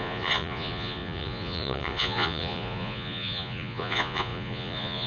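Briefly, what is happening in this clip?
Short metallic clicks and taps in a few small clusters from a hand wrench tightening the nuts on the two small cylinder-head studs of a Bajaj CT100 engine.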